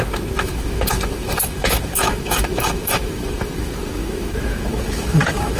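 Light clicks and taps of a small screwdriver and the laptop's screen frame and plastic parts being handled during disassembly. A quick run of small clicks for about three seconds, a pause, then a couple more near the end.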